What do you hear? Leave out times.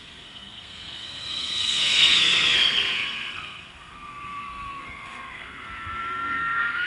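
Electric RC glider (Valenta Cappuccino) flying past with a whining, whistling tone.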